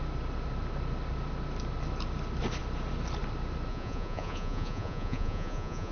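Steady background hum and hiss with two faint steady tones, under scattered soft clicks of chewing.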